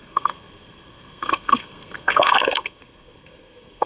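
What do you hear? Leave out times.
Seawater splashing and sloshing at the surface.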